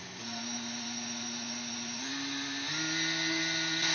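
Countertop blender running a full jar of spinach, banana and water, its motor stepping up in pitch three times as the speed is raised.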